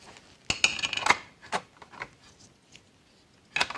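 USB flash drives being pushed into the USB-A ports of an aluminium docking station: a cluster of small clicks and light metallic rattles about a second in, then a few more single clicks near the end.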